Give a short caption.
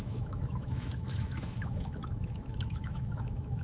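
Water sloshing and trickling along a kayak hull as it is pushed along by a Minn Kota C2 Endura 30 lb electric trolling motor, over a steady low rumble. A faint thin hum from the motor runs under it, running smoothly and quietly.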